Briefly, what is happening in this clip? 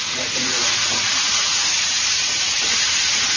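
Raw chicken pieces frying in hot oil in a wok-style pan, a steady sizzle as they start to cook, with the scrape and occasional brief knock of a wooden spatula stirring them.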